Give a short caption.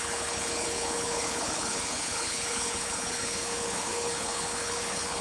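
Subaru Impreza WRX (GDA) turbocharged 2.0-litre flat-four idling steadily through an aftermarket Kakimoto muffler, an even low pulsing with a steady hum over it.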